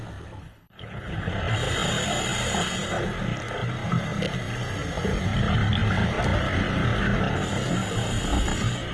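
Scuba breathing through a regulator, heard from an underwater camera housing: two inhalations as a high hiss, with rumbling, crackling exhaust bubbles between them. The sound briefly drops out about a second in.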